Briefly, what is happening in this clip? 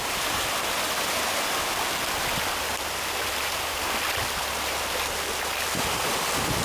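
Small waves breaking and washing up a sandy beach in a steady rush.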